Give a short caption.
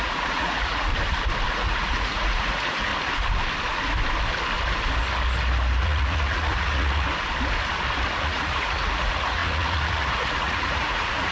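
A stream running steadily, with a constant rushing and babbling of water.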